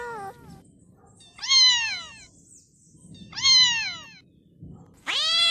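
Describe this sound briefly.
Domestic cat meowing over and over, each meow falling in pitch. Several long, drawn-out meows come first.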